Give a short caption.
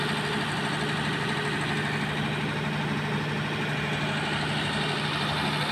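Ashok Leyland diesel generator set running steadily.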